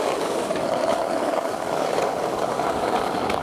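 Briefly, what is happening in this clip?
Skateboard wheels rolling steadily over rough asphalt, a continuous roar, with a few sharp clacks of the board here and there.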